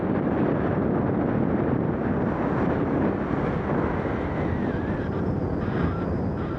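Airflow buffeting a paraglider pilot's camera microphone in flight: a steady rumbling wind hiss. Faint, broken high tones come in about halfway through.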